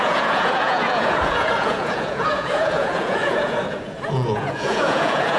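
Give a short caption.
Live studio audience laughing at a punchline.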